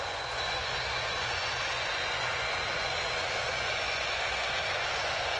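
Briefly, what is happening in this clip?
Antonov An-225's six turbofan engines running, a loud, steady jet noise with a high whine over it that holds level throughout.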